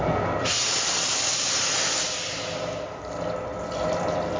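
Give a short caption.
Water running from a Dyson sensor tap onto a hand in a train restroom sink.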